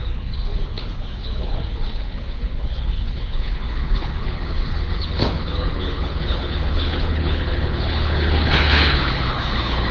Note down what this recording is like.
Small village, Binaural recordings, Sony PCM D100+ Soundman OKM II